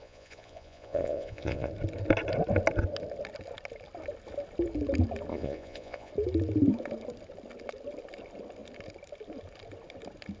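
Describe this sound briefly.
Underwater recording.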